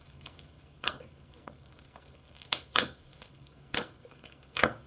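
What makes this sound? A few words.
slime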